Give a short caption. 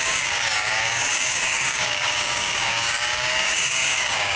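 Distant brush cutter engine running while cutting grass, its pitch rising and falling again and again as the blade takes on and sheds load.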